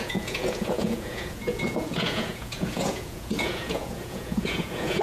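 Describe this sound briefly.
Hands fitting a knobby dirt-bike tire and its inner tube onto a spoked rim: scattered rubber scuffs and brief squeaks with light clicks and clatter.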